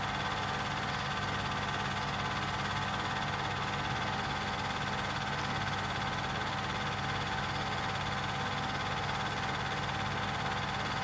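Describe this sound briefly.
Steady mechanical whir and hum that does not change with the picture cuts: a film projector running while the old footage plays.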